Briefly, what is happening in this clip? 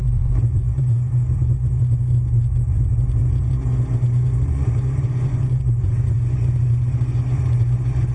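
Big Bear Choppers custom V-twin motorcycle engine running loud under way on the road, its note rising and falling a few times with the throttle.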